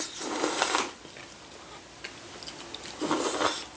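A person slurping kalguksu noodles from a bowl: one long hissing slurp through the first second, and a shorter one a little after three seconds in, with faint chewing clicks between.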